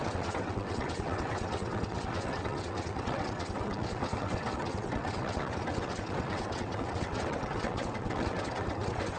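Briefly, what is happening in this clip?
DT-20 tractor's single-cylinder diesel engine running steadily, mixed with the dense, rapid clatter of a towed hay loader's mechanism as it lifts hay into the wagon.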